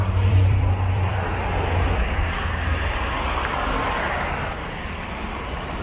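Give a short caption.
Road traffic.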